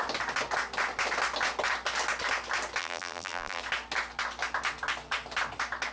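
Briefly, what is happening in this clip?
Audience and actors applauding at a stage play's curtain call: steady, dense handclapping.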